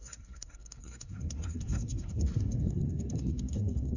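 Wind buffeting the microphone and tyre rumble from a moving bicycle on asphalt, swelling about a second in as it picks up speed. Over it comes rapid light clicking, typical of a trotting dog's claws on the pavement.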